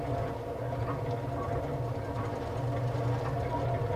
Timuran Express from Johor Bharu and Jeranut
(zoom H2, contact mic)
Johor, Malaysia